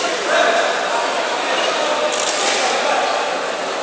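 Indistinct chatter of many voices, echoing in a large sports hall.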